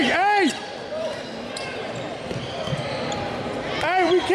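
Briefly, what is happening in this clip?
Indoor basketball game on a hardwood court.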